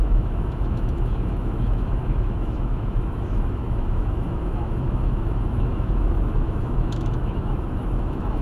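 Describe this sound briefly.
Steady road and engine noise inside the cabin of a moving car, the tyres' drone heaviest in the low end.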